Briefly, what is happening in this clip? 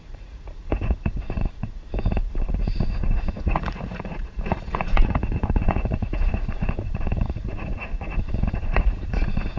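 A caver moving over lava rock: irregular scuffing, scraping and rustling of clothes and gear, with many small clicks.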